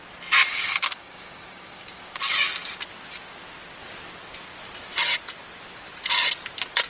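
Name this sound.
cordless drill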